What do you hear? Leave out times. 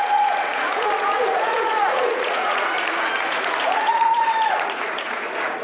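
Applause from an audience and from contestants on stage, with long high whoops and shouts from voices in the crowd.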